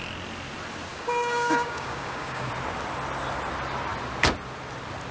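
A car horn gives one short beep about a second in, over the low steady running of a car engine. Near the end comes a single sharp thud, which is the loudest sound.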